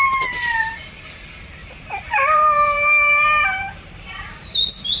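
A puppy howling in two long cries, the first sliding down in pitch, the second held steady and starting about one and a half seconds in. It is the distress cry of a pup separated from its owner and searching for him. Short bird chirps come near the end.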